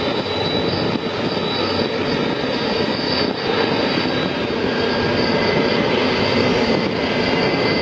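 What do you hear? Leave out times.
Long double-stack container freight train rolling along a curving track: a steady rumble of the passing wagons.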